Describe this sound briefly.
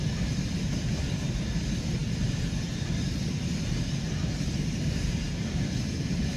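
Freight train of container-carrying flat wagons rolling past, its wheels on the rails making a steady rumble with no distinct wheel clicks.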